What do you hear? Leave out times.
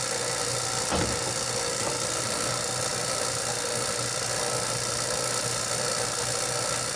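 Vacuum pump running steadily with an even mechanical hum while it evacuates a refrigeration system to below 300 microns, with a few brief knocks.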